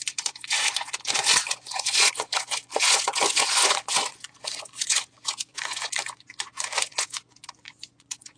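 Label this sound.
foil wrapper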